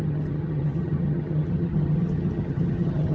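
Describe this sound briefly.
Car driving, engine running with road noise.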